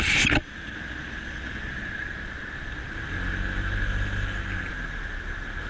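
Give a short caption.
Yamaha maxi-scooter engine running in motorway traffic, its pitch rising and falling with the throttle, over road and wind noise and a steady high whine.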